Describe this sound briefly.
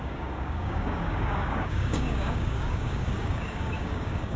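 A car driving slowly past at close range.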